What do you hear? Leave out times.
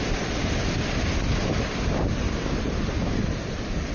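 Surf breaking and washing up a sandy beach in a steady rush of noise, swelling now and then as waves come in, with wind buffeting the microphone in a low rumble.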